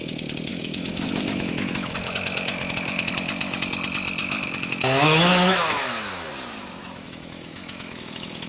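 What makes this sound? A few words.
chainsaw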